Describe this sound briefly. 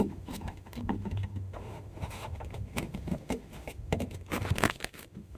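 Scattered light taps and knocks on a wooden deck as a small bluegill is hauled up on a handline and landed, with some handling noise.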